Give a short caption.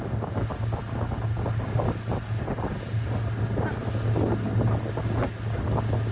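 Outboard motor running steadily at speed, a steady low drone, while the boat tows a banana boat. Wind buffets the microphone and the wake churns behind.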